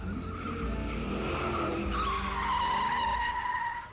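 Tyres screeching in a skid: a loud, high screech that builds over the first two seconds, then holds and sinks slightly in pitch before cutting off suddenly at the end.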